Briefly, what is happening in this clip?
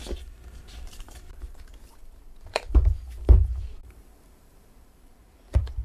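A cardboard product box and its paperboard inner boxes being opened and handled: scattered taps, clicks and dull thumps of card.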